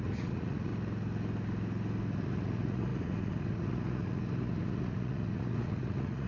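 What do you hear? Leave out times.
Yamaha V Star 1300's V-twin engine running at a steady cruising speed, a constant low drone with no change in revs, heard from on the moving motorcycle.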